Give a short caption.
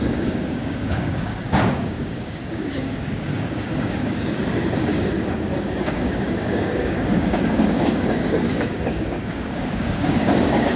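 Canadian National freight train's cars rolling past close by.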